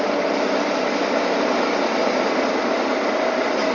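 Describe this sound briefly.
Suzuki V-Strom 650's V-twin engine running at a steady cruise, with a constant rush of wind and road noise.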